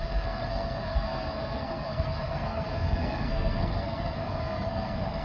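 Small electric motor of a battery toy remote-control car whining steadily at one pitch while the car sits stuck in the grass, with wind rumbling on the microphone.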